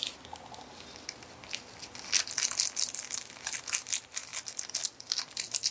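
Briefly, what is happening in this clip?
Small paper packet being crinkled and torn open, with scattered light crackles and clicks.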